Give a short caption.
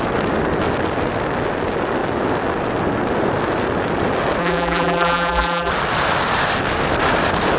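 Wind rushing over the camera microphone and skis sliding on packed snow during a downhill ski run.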